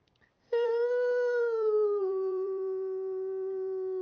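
A man singing one long, high held note, starting just under a second in and stepping down slightly in pitch about two seconds in.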